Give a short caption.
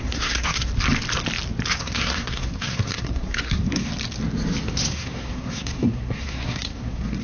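Close-miked eating of black-bean instant noodles: sticky noodles worked with chopsticks.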